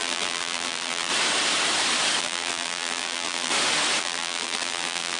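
Small waterfall splashing down rock ledges: a steady, even rush of falling water.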